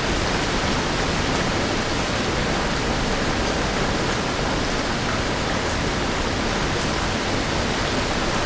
Heavy rain in some abandoned (from Soviet times) building
9 August 2021, 15:10